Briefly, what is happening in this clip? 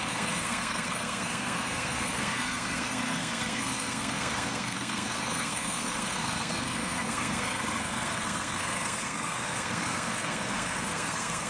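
Dauphin twin-turbine helicopter running on the ground with its rotor turning: a steady turbine whine with a high, constant whistle over the rotor noise, holding at idle with no change in pitch.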